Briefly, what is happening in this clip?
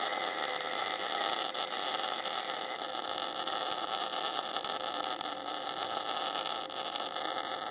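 MIG welding arc from a Dynaweld MIG 250 inverter welder, running a continuous bead on steel: a steady crackling hiss.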